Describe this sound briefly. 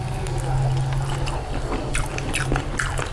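Close-up chewing and mouth sounds of a person eating beef curry and rice by hand: wet smacks and sharp clicks at an irregular pace, with no talk.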